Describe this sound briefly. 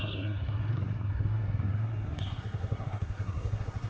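Yamaha R15's single-cylinder engine pulling away and riding on.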